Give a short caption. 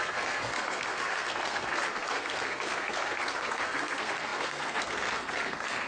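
An audience applauding, a steady dense clapping.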